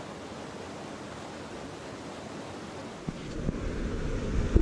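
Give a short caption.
Steady rush of a mountain stream falling over small cascades.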